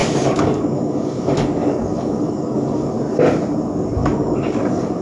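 A single sharp knock about two-thirds of the way in, with a few fainter clicks, over faint room noise.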